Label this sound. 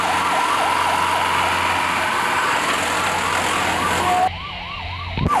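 siren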